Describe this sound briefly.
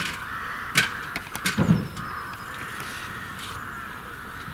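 Birds cawing over and over, with scattered sharp clicks and knocks throughout.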